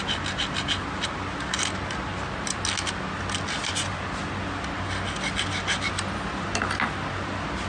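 A thin metal blade scraping and clicking against the brush holder and rectifier plate of a Toyota Camry alternator. A quick run of small scrapes is followed by a few sharp metallic clicks, the loudest about six and a half seconds in, over a steady low hum.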